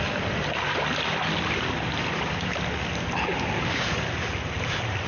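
Steady rush of water in a shallow stream in a concrete channel, with a few brief splashes from someone wading and washing in it.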